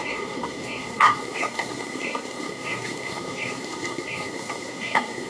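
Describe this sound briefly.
Wooden spatula stirring sliced onions and ginger-garlic-green chilli paste in a nonstick pan: scraping strokes with a few sharp knocks against the pan.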